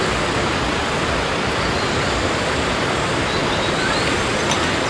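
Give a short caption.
Steady rushing of a mountain river.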